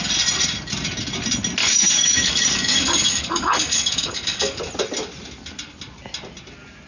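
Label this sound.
sheep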